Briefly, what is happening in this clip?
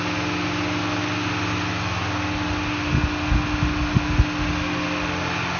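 A steady machine hum, like a running fan, holding a few fixed pitches.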